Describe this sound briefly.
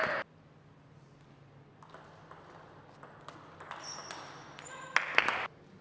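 Table tennis ball clicking back and forth between rubber-faced bats and a Tibhar table in rallies.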